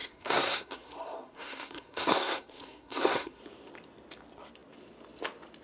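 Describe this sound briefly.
Close-miked eating sounds.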